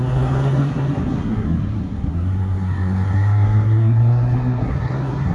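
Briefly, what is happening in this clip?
Road traffic close by: a military truck's engine running steadily as it drives past, together with a pickup.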